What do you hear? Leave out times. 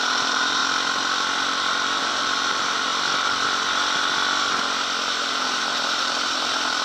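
KTM 250 dirt bike engine running under way.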